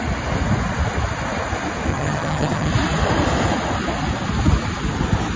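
Sea surf surging and breaking against rocks below a cliff, a steady wash of foaming water, with wind buffeting the microphone in low gusty rumbles.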